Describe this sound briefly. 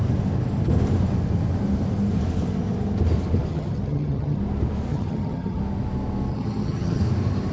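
Caterpillar C13 diesel engine of a NABI transit bus running with a steady low drone, heard from inside the bus.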